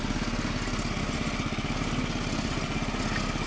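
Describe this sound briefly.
Off-road go-kart's small engine running steadily as the kart drives along a dirt track, a fast even pulsing with no big changes in pitch.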